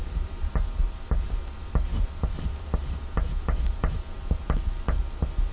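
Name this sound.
oil pastel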